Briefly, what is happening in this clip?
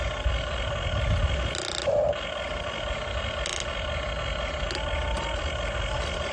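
Electric motors and gearboxes of a Huina RC excavator whining as the boom, arm and bucket move, the whine stopping and starting again with each movement, with a few short sharp clicks.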